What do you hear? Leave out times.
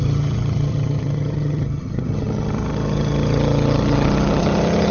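Royal Enfield Continental GT 650's 648 cc parallel-twin engine running through an aftermarket Nuke exhaust while riding. The engine note holds.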